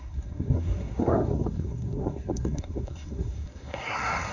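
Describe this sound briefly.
Wind buffeting the microphone: an irregular low rumble.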